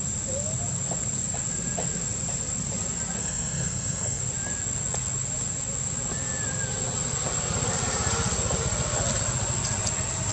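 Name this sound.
insect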